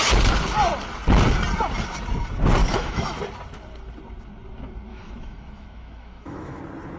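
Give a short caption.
Car crash heard from a dashcam inside the car.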